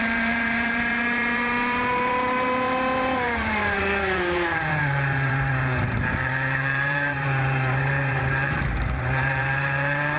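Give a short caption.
IAME X30 125cc two-stroke kart engine heard onboard at racing speed.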